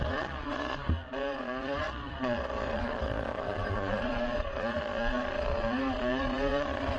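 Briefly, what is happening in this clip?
Kawasaki KX65's small two-stroke single-cylinder engine under way, its pitch climbing and dropping again and again as the rider works the throttle, heard from the rider's chest-mounted camera.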